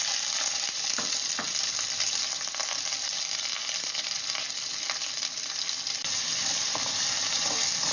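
Cut red onions sizzling as they sauté in hot melted butter in a nonstick wok, with a spatula stirring and scraping them every second or so. They are tipped into the pan just as the sizzle begins.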